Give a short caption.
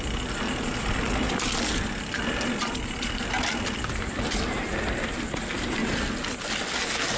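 Mountain bike tyres rolling fast over dry, dusty dirt and leaf litter, with the rattle of the bike and sharp knocks as it hits bumps on the descent.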